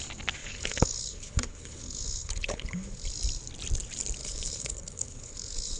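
Water poured from a plastic bottle splashing over a hand and dripping onto the ground, with scattered sharp clicks. Insects call in stretches in the background.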